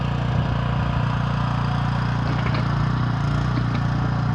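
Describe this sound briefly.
Kellfri towable backhoe's 9 hp petrol engine running steadily while the backhoe digs.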